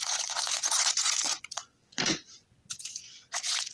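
Clear plastic wrap around a stack of trading cards being snipped with scissors and peeled off, crinkling and crackling in several bursts with short pauses between.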